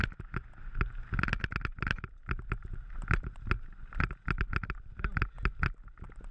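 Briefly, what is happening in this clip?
Mountain bike rolling over a rocky gravel trail: a constant, irregular clatter of knocks and rattles as the bike shakes over loose stones, over low wind rumble on the microphone.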